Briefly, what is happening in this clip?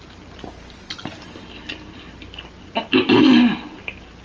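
A person chewing and biting into a sauce-covered boiled prawn close to the microphone, with wet mouth clicks and smacks.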